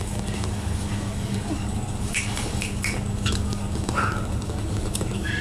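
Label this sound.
finger snap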